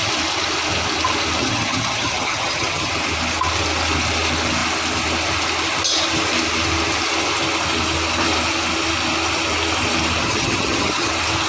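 Steady sizzle of vegetables cooking in a thin sauce in a non-stick pan, with a few light clicks of a plastic spatula against the pan, the sharpest about five and a half seconds in.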